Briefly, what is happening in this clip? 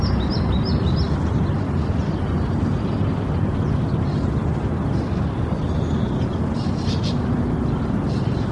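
Steady background noise of an outdoor field recording.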